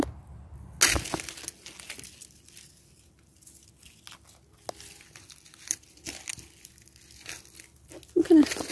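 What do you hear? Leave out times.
Footsteps crunching and crackling through dry leaf litter, in scattered short steps with pauses.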